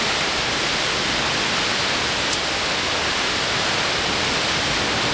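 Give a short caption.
Very heavy wind-driven rain from a severe thunderstorm, pouring down in a dense, even hiss with no let-up.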